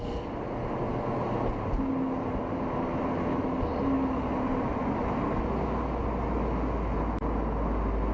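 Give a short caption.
Stock twin-exit exhaust of a 2009 VW Golf Mk6 1.4 TSI turbo petrol with 7-speed DSG, heard at the tailpipes.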